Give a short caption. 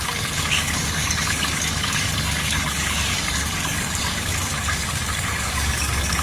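Steady trickle of water running into a garden fish pond, with a low rumble underneath.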